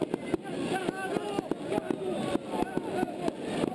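A rapid, irregular string of firecrackers banging, about four or five cracks a second, over a crowd's shouting voices.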